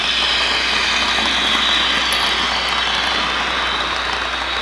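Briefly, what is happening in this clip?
HO-scale Atlas AEM-7 electric locomotive model running with its passenger cars. It makes a steady hum and hiss from its DCC sound decoder and its wheels rolling on the rails.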